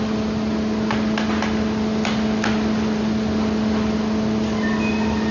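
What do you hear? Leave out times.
1997 Polar guillotine paper cutter running with a steady hum and a strong low tone.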